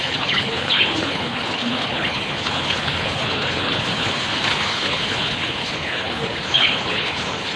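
Steady monsoon rain pouring onto a paved courtyard, with budgerigars in an outdoor cage giving short, high chirps now and then, the loudest about a second in and near the end.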